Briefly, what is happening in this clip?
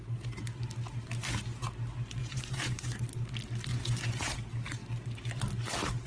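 Thick white slime being pressed and poked with the fingertips, giving many sharp, irregular crackling clicks and pops over a low steady hum.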